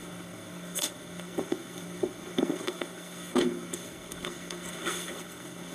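Scissors cutting the string binding a scrunched tie-dye shirt: a sharp snip about a second in and a few faint clicks, then a louder clack about three and a half seconds in as the scissors are set down in a stainless sink. Faint rustling of fabric and string follows as the bound shirt is pulled open.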